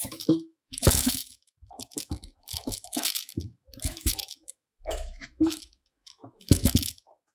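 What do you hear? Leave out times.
Boxer dog gnawing on a hard chew.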